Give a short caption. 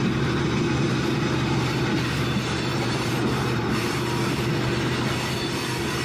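Freight train of tank cars rolling past, a steady rumble and clatter of steel wheels on the rails.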